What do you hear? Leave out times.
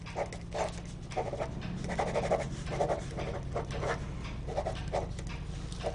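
Pen writing on a spiral notepad on a hard stone counter: short scratchy strokes in irregular bunches as words are written, over a steady low hum.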